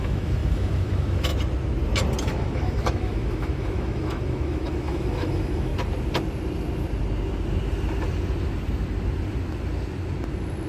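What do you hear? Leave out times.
Heavy truck engine running with a steady low rumble.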